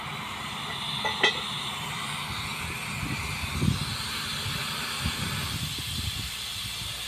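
Steady hissing spray of water and mud blowing up out of a tube well's borehole as it is drilled, over the low running of the drilling rig's engine. A sharp metallic clank comes about one and a half seconds in.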